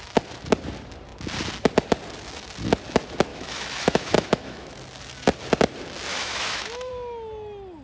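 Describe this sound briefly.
Aerial fireworks display: a rapid, irregular run of sharp bangs and crackling.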